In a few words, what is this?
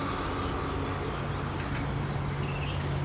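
engine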